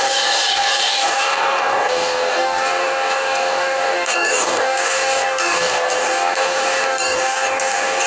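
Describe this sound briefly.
A metal lathe runs with a steady whine while a carbide cutting tool turns down a steel differential pinion shaft, scraping against the metal.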